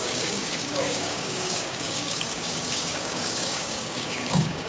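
Tap water running from a hose onto mackerel fillets as they are rinsed in a plastic basket. The water cuts off about four and a half seconds in, followed by a single thump.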